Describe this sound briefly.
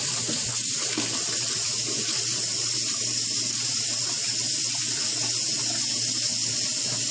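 Tap water running steadily into a pan while blanched crown daisy greens are rinsed in cold water.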